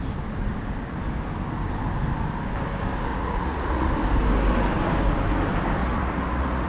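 Road traffic on a street: steady noise of passing cars, with one car driving by close and swelling louder around the middle before fading.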